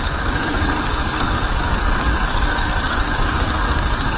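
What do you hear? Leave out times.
Single-cylinder engine of a BMW G 310 GS motorcycle running steadily as it rides a dirt trail.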